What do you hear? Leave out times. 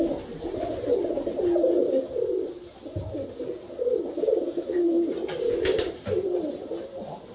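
Alföldi-Körösi tumbler pigeons cooing: several birds overlapping in near-continuous low cooing, with a few faint clicks.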